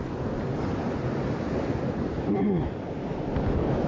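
Steady rush of running water in a mountain creek, with one short vocal sound from a person a little past halfway.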